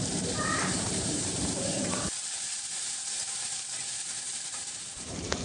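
Chopped onion, tomato and coriander leaves frying in oil in an open pressure cooker, with a steady sizzle. The sizzle drops off sharply about two seconds in and stays fainter until near the end.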